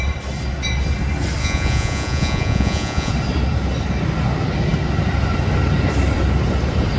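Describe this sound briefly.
Metra diesel commuter train running past with a steady low rumble.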